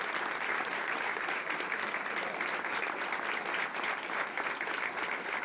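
Congregation applauding: many hands clapping in a dense, steady stream.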